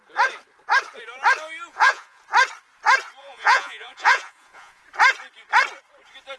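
Protection dog barking in a steady run of loud guard barks, about two a second, a dozen or so with a short break about four and a half seconds in, aimed at a decoy in a bite suit.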